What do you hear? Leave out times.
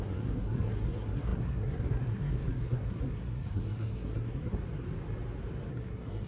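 Automatic tunnel car wash heard from inside the car's cabin.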